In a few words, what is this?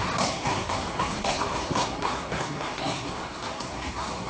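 horse hooves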